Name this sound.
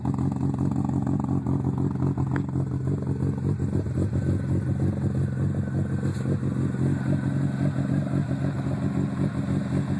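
car engine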